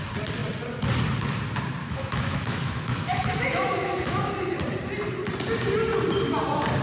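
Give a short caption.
A basketball bouncing and dribbling on a gym floor among indistinct shouts and chatter from players, in a reverberant gymnasium.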